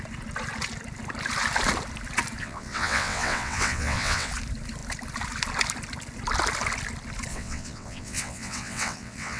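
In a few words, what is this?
water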